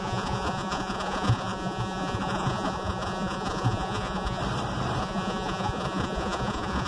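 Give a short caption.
Steady engine and machinery noise with a low hum: a Massey Ferguson 850 combine harvester's diesel engine running while it harvests soybeans, heard from inside a vehicle.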